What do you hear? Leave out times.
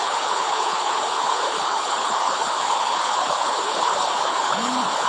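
Womb sound for soothing babies: a steady, even whooshing hiss like rushing water.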